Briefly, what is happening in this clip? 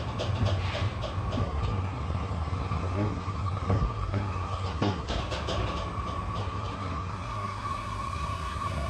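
Gas-fired vertical shawarma grill running, a steady low hum with a high whine.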